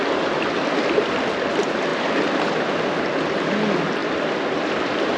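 Truckee River flowing past rocks: a steady rush of moving water.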